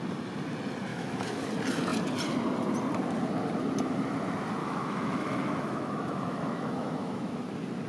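Engine noise from a passing motor, a steady drone that swells from about half a second in and slowly fades toward the end.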